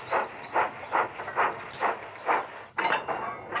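Steam locomotive chuffing in a steady rhythm of about two puffs a second, with one sharp click about halfway through.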